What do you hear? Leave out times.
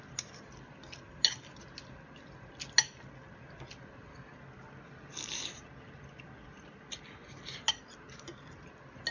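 Metal fork and spoon clinking and scraping against a bowl of noodles while eating, several sharp clinks spread through.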